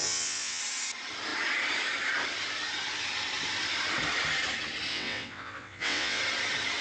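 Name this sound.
compressed air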